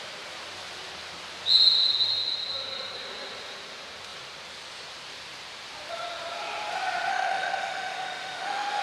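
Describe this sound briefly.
A referee's whistle.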